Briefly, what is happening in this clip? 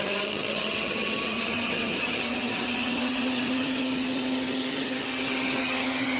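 Small homemade steam turbine spinning up on steam from a wood-stove boiler at about 100 psi.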